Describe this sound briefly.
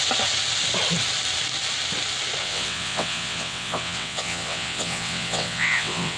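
Sliced onions and green chillies frying in oil in an iron wok, a steady sizzle with a metal spatula scraping and tapping against the pan as they are stirred.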